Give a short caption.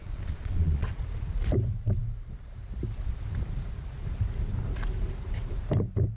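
Wind buffeting the microphone, a steady low rumble.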